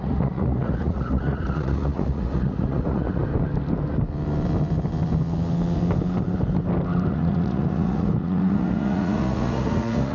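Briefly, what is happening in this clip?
Rotax kart engine running hard on track.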